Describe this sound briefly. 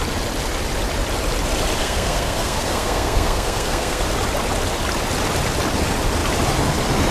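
Small waves washing against shoreline rocks, with wind rumbling on the microphone.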